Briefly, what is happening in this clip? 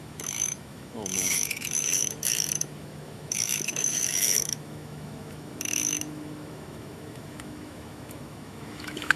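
Small spinning reel on an ultralight ice-fishing rod being cranked in about five short bursts, its gears whirring, as a hooked sunfish is reeled up through the ice hole.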